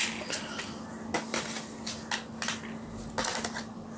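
Hands handling board-game components, cards, cardboard and hard plastic pieces, with scattered light clicks and taps and a faint steady hum underneath.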